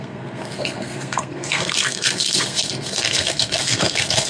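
Close-up eating sounds: chewing, then from about two seconds in a dense run of crisp crackles as a sheet of dried nori seaweed is handled and wrapped into a hand roll.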